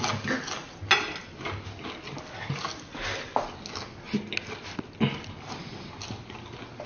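A man chewing and biting strips of bacon, eating fast with his hands, with irregular clicks and mouth noises throughout.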